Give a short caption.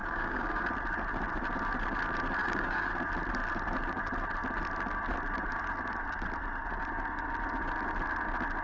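A Jawa Pionýr moped's 50 cc two-stroke single-cylinder engine running steadily at riding speed, heard close up from the moped the camera is mounted on, with other mopeds in the convoy around it.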